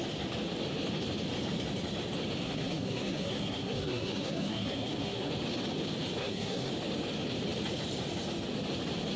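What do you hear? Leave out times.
Freight train of covered hopper grain cars rolling past: a steady, loud run of steel wheels clattering along the rails.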